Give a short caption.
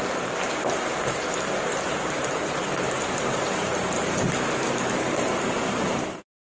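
Ragi (finger millet) pakoda deep-frying in hot oil.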